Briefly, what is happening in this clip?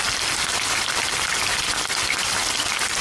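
Oil sizzling and crackling steadily around marinated beef tikka skewers shallow-frying in a frying pan on medium heat, with many small spits and pops.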